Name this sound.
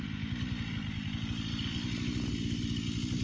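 chainsaw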